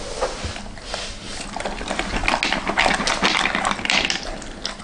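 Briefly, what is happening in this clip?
Dog eating dry kibble from a slow-feeder bowl, with irregular crunching and clicking throughout. The bowl's ridges make him work around them and eat slowly.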